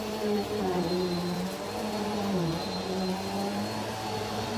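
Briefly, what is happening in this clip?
Bissell upright bagless vacuum cleaner running while it is pushed back and forth over a rug.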